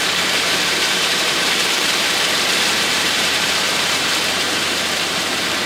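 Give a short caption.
A ship's engine hum with a steady low tone.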